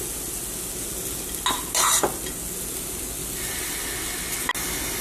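Metal spoon scraping cooked beetroot thoran out of a stainless steel pan to serve it. A few short scrapes and clinks come around two seconds in and once near the end, over a faint steady sizzle.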